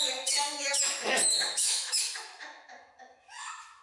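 Baby macaque squealing: a run of short, high-pitched calls about two a second that fade out after about two seconds, then one weaker call near the end.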